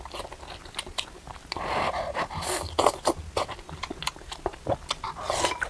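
Close-up eating sounds: biting and chewing a meat-stuffed green pepper, wet crunching with many small clicks. Two longer rushes of noise come through, the first about two seconds in and the second near the end.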